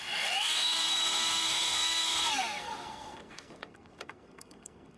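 Battery-powered grease gun motor whining up to speed, running steadily for about two seconds, then winding down, followed by a few faint clicks. The gun is not yet pushing grease into the fitting.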